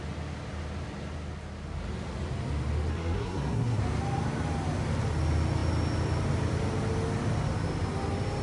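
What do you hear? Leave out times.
Cummins Westport ISL-G natural-gas engine and Allison B400R6 six-speed automatic transmission of a 2008 New Flyer C40LFR transit bus, heard from inside the cabin while the bus drives.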